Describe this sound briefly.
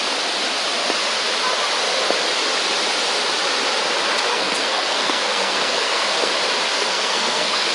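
Steady rush of falling water from a waterfall, an even hiss that grows slightly louder, with a few faint ticks.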